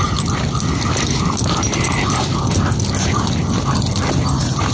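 Several leashed dogs walking on a dirt trail, panting, with many small clicks and jingles from their gear and footfalls.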